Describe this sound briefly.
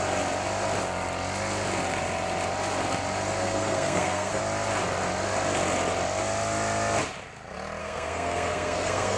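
Honda GX35 four-stroke brush cutter engine running at high speed while the trimmer head cuts grass, its pitch wavering up and down.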